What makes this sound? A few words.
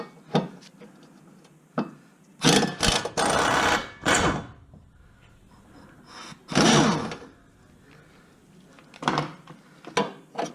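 impact wrench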